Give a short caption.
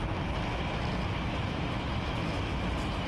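Steady rumble and rushing noise heard inside the passenger cabin of a Taiwan High Speed Rail 700T train running at high speed.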